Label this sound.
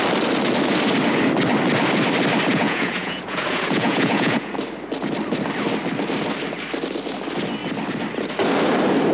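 gunfire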